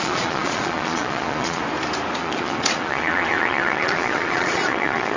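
A car alarm warbles for about two seconds past the middle, over a steady background hiss with scattered knocks from the phone being handled.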